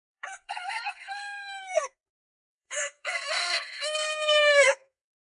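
A rooster crowing twice, two full cock-a-doodle-doos of about two seconds each. Each crow holds its pitch and then drops off at the end, and the second is louder.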